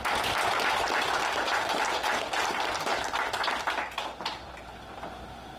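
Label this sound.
audience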